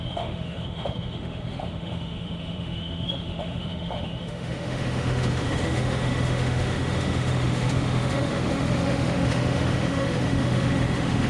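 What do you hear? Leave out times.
Tractor engine running steadily while towing a working potato harvester.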